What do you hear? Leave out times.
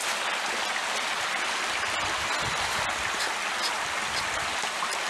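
A small creek running, a steady rushing hiss of flowing water.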